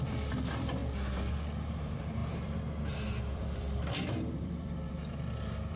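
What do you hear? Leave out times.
Tracked excavator's diesel engine running steadily under load as it digs, with repeated clanks and scrapes of the steel bucket biting into dirt and stones. A wavering whine comes and goes several times over the engine.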